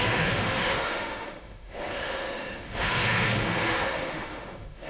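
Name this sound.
noise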